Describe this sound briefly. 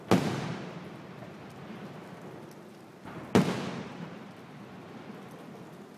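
Aerial firework shells bursting a few hundred metres away, loud.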